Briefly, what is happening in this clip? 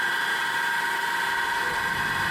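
YAN28 hydraulic press's hydraulic power unit running, a steady high-pitched whine with a constant hum beneath it.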